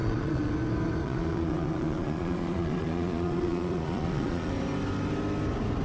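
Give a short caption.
Race car engine running at racing speed, its pitch dropping as it comes off the throttle and climbing again as it accelerates, several times in a row, as on laps of a short oval.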